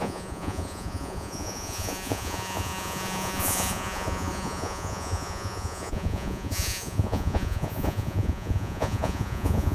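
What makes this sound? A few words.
diesel locomotive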